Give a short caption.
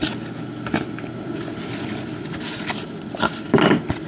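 Wrapper of a trading-card pack being torn open and crinkled by hand. A few light clicks come first.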